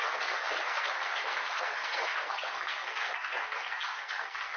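Audience applauding: dense, steady clapping that thins out a little toward the end.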